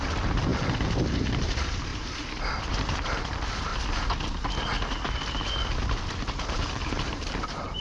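Downhill mountain bike riding fast over a muddy forest trail, heard from the rider's camera: a steady rumble of tyres on wet ground with constant rattling clicks from the bike. A brief high squeal about four and a half seconds in.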